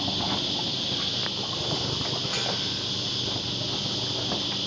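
Outboard motor idling in neutral with a steady low hum, under a steady high-pitched hiss, with a few faint clicks.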